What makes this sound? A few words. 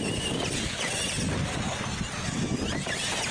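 RC truck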